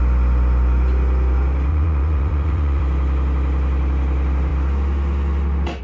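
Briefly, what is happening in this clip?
Mitsubishi MS120 excavator's diesel engine running steadily while the hydraulic boom and grapple are worked.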